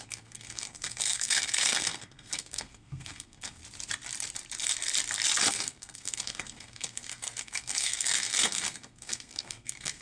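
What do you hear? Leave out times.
Trading card pack wrappers crinkling and tearing as Topps Stadium Club Chrome packs are opened and handled.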